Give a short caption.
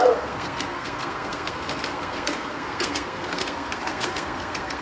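Dove cooing faintly.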